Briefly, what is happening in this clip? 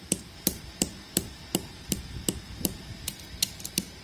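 Dry lumps of multani mitti (fuller's earth clay) struck and crushed with a hand-held metal object.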